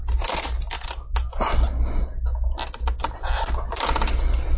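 Plastic laptop screen bezel being peeled off the lid's very sticky, glue-like double-sided tape: an irregular run of sharp clicks and crackles, with a few short tearing rasps as the adhesive lets go.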